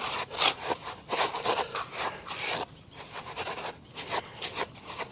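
Hands stirring and kneading damp feeder groundbait with hemp seed in a bucket: irregular rustling, scraping strokes.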